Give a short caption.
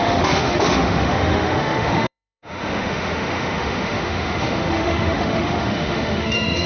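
Athens tram running over track points: wheels squealing in a few wavering tones, with sharp clicks and knocks as the wheels cross the switches.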